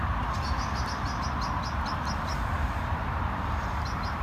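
A small bird chirping in a quick run of high notes, about five a second, then three more near the end, over a steady low rumble.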